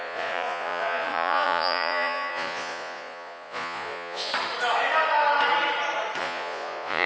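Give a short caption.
Basketball bouncing on a hardwood gym floor, with men's voices calling out across the court and echoing in the large hall.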